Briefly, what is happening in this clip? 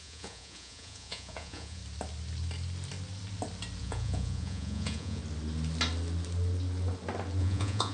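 Sliced bamboo shoots being stir-fried with minced pork and egg in a stainless steel wok: a steady sizzle, with a metal spatula scraping and clinking against the wok.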